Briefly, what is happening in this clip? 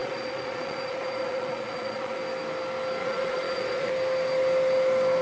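Dyson upright vacuum cleaner switched on.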